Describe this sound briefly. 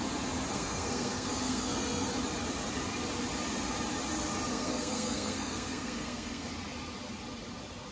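A Siemens Taurus (ES64U2) electric locomotive, Hector Rail 242.504, moving slowly past with its train. Its traction equipment hums with a few steady tones over the low rumble of the wheels.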